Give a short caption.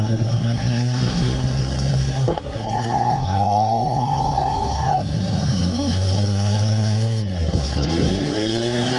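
Minivan engine running and revving hard, its pitch climbing and falling, heard inside the stripped cab.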